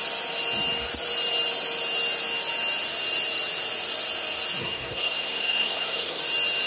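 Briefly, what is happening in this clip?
Shop vac running steadily with its narrow hose sucking at hanging laundry, a constant whine over airflow hiss.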